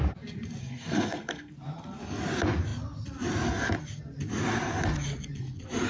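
A metal fork slicing down through packed kinetic sand, with a rough, crumbly scraping at each stroke and three sharp clicks where the fork meets the plastic tray.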